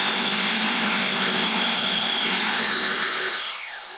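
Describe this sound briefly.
Cordless drill (Craftsman 19.2-volt) boring pocket holes through a Kreg pocket-hole jig into a board.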